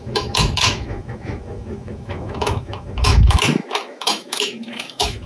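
Ceiling fan light-kit pull chain being pulled: about ten sharp clicks and taps in quick clusters from the pull-chain switch and its metal chain, as the lights are switched off.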